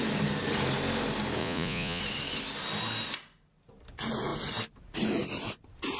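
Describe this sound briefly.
Cordless drill with a 3/8-inch bit boring holes through metal diamond plate.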